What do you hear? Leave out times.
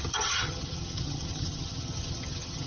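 Steel spatula scraping and turning sizzling chicken fajitas with peppers and onions on a large flat steel griddle.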